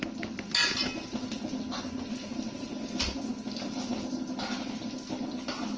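A cooking utensil clinking and scraping against a pan as chicken steaks are turned in cream sauce, with a sharp knock about half a second in and another about three seconds in, over a steady low hum.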